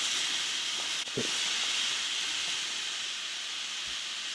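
High-pressure steam hissing steadily from the opened release valve on the lid of a wood-fired EcoClave autoclave, easing slightly. The chamber is being vented down to zero pressure after its sterilisation cycle.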